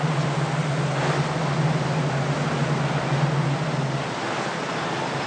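Motorboat engine running with a steady low drone under the rush of wind and water on the microphone; the drone drops away about two-thirds of the way through.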